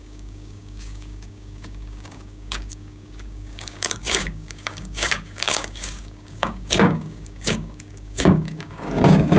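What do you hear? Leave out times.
Hands squeezing, stretching and kneading a large mass of mixed glossy slime in a glass dish.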